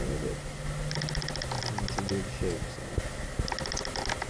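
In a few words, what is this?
clicking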